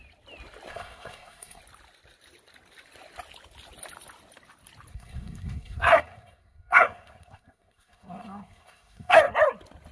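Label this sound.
dog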